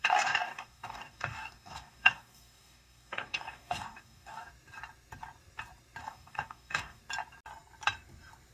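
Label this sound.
walnuts in pan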